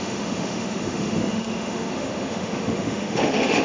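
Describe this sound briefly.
Heavy construction machinery working, chiefly a tracked excavator's diesel engine running as it digs, with a few knocks and clanks.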